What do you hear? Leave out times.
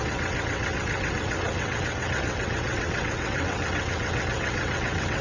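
Homemade sawmill running steadily as a large teak slab is pushed through the saw, a low even drone from the machine.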